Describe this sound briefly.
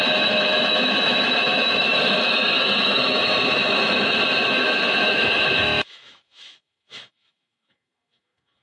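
Belt-driven rice milling machinery (paddy husker and rice refiner, electric-motor driven) running under power.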